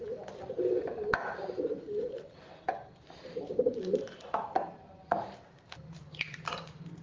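Wooden masher knocking and squishing ripe bananas against a steel bowl, with scattered knocks, then a quick run of sharp taps near the end as an egg is cracked on the bowl's rim. A wavering cooing sound comes and goes in the background.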